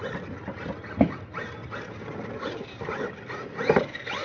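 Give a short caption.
Radio-controlled monster truck driving and jumping on a dirt track, its motor revving in short bursts.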